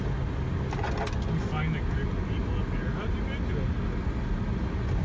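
Steady low engine and drivetrain rumble heard from inside the cabin of a Nissan Xterra crawling along a rough trail. A few sharp clicks and high squeaks come through from about a second in.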